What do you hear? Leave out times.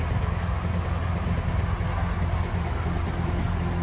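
Heavy diesel engines of an asphalt paver and a lowboy truck running steadily at low revs.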